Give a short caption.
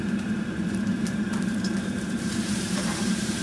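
Commercial gas wok burner running at full blast under a carbon-steel wok, a steady rushing noise, with a few sharp clinks of a metal ladle against the wok.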